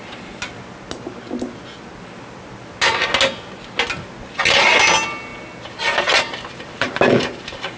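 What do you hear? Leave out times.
Small metallic clicks and clinks of an open-end wrench working the nuts off a record player's potentiometer shafts, scattered and irregular.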